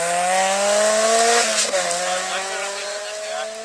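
Rally car engine accelerating hard past, its pitch climbing, then a brief drop at a gear change just under two seconds in before it climbs again and fades as the car pulls away.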